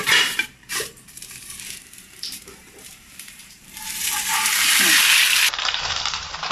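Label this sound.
frying pan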